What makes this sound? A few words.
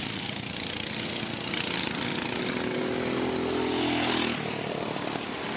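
kart engine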